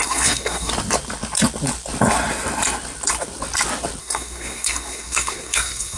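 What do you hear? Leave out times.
A person chewing and biting food close to the microphone: a run of small mouth clicks and smacks.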